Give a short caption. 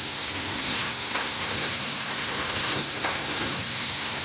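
Automated screw-driving assembly machine running: a steady low hum under a constant high hiss, with faint, irregular clicks.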